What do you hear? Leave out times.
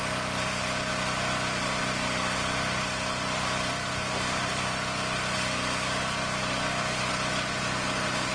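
Container delivery truck's engine running steadily at idle, a constant hum under a strong hiss, with no change in speed.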